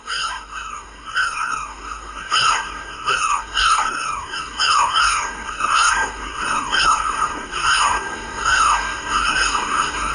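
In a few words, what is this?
gull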